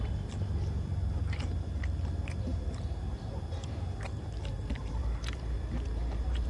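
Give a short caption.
A person chewing and eating rice and curry by hand, with small wet mouth and finger clicks scattered irregularly over a steady low rumble.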